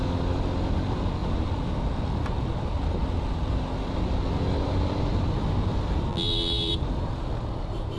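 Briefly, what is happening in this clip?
Motorcycle engine running while riding, its pitch rising and falling with the throttle, over heavy wind rush on the microphone.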